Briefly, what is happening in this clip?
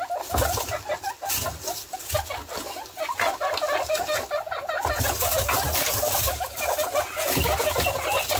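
Guinea pigs moving about in wood-shaving bedding, a steady rustle with many small clicks, mixed with their soft warbling vocalizations.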